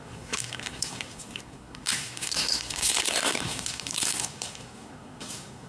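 A trading card pack's wrapper being torn open and crinkled by gloved hands. A few light clicks come first, then a sharp tear about two seconds in and about two and a half seconds of crinkling.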